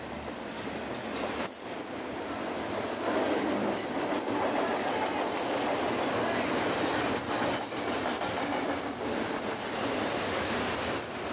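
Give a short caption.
BNSF double-stack container train rolling past at speed: a loud, steady rush and rumble of steel wheels on rail, with brief dips in the noise now and then.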